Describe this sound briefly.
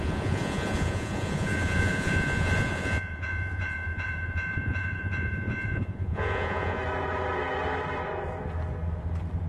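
A freight train rolling past, its cars clattering on the rails.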